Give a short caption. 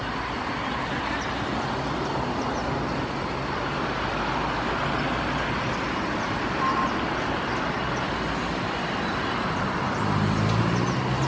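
Steady engine drone of a vehicle engine.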